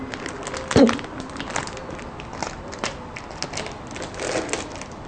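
Hazelnuts being handled for a topping: quiet, irregular crinkling and crunching clicks, with one louder knock about a second in.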